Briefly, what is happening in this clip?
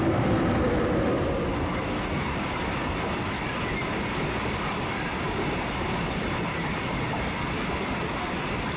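Autorack freight train of car-carrier wagons passing close by: a loud, steady rush of wheels on rail with clickety-clack and a thin wheel squeal.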